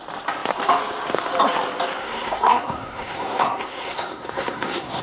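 Irregular knocks, clatter and scraping of the hunting blind's parts being handled, with the sharpest knock near the middle.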